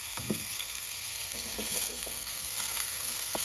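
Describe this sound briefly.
Raw minced meat sizzling in a hot, dry karahi with no oil, while a metal spoon stirs and breaks it up, clicking and scraping against the pan.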